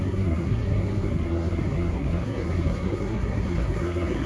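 Vehicle engines climbing a steep grade, led by a fully loaded Mitsubishi Canter light truck's diesel labouring under load, in a steady low drone.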